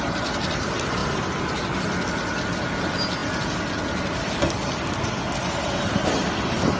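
Heat shrink packing machine running: a steady mechanical whir with a faint high hum, and a few light knocks, the sharpest near the end.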